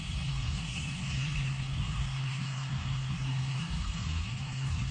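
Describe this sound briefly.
A whip cracked from horseback.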